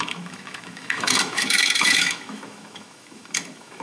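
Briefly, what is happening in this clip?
A light switch and hand screwdriver being handled while the switch is wired.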